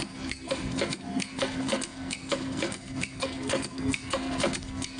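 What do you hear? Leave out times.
Computer-programmable double-needle walking-foot industrial sewing machine stitching thick quilted upholstery.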